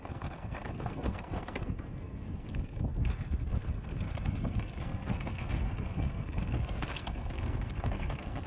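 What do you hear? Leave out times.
Mountain bike riding fast over a rocky dirt trail: tyres crunching and the bike rattling, with frequent small knocks, under steady wind noise on a chest-mounted action camera's microphone. The camera sits loosely and bounces on its chest mount.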